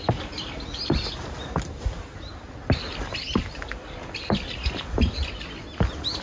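Footsteps walking at an even pace, about one step a second, with small birds chirping in short high calls between them.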